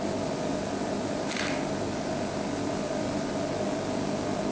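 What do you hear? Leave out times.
Steady low hum with a faint hiss, broken by three short clicks.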